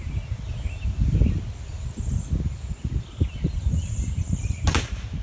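A single sharp smack about five seconds in: an arrow striking the bag target. Wind rumbles on the microphone throughout.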